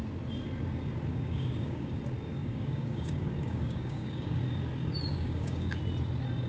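Steady low background rumble, with a few faint clicks as a glass rim is worked around mango flesh to lift it off the skin.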